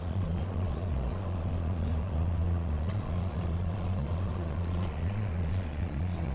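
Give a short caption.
A steady low mechanical hum, with a faint haze of background noise and a few faint clicks.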